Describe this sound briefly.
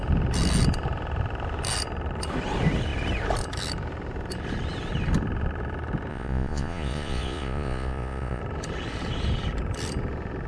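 A spinning reel cranked in steadily as a hooked fish is played on a bent rod, with light clicks from the reel over steady wind and sea noise on the microphone and a low hum.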